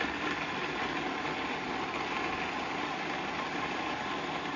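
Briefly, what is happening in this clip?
Small electric countertop blender running steadily, puréeing tomatillos, vegetables and corn with a little water into a thick sauce.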